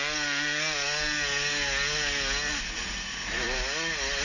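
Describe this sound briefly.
Motocross dirt bike engine under hard riding, its pitch repeatedly climbing as it revs up through the gears and dropping back off the throttle, with a constant low rumble of wind buffeting the bike-mounted microphone.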